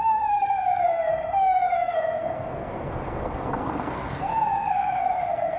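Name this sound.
ambulance siren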